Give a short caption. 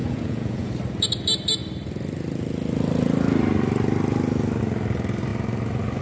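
Motorcycle engine running as it is ridden along a street.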